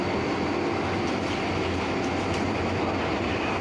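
MTR Tsuen Wan line M-Train, an electric metro train, running steadily with even noise from the train and its wheels on the track.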